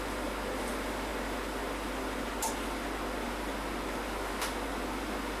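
Loud steady hiss with a constant low hum underneath, broken by two short sharp clicks about two seconds apart.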